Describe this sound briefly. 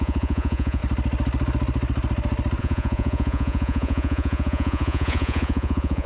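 Dirt bike engine running steadily as the bike is ridden along a trail, heard from on board.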